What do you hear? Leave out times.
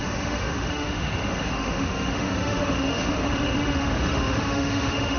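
Chesapeake & Ohio 1309, a 2-6-6-2 Mallet steam locomotive, working hard at a distance: a steady rumble and hiss.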